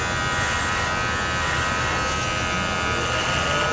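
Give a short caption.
Electric hair clippers buzzing steadily as they are run over a nearly shaved scalp to take off the last patches of long hair.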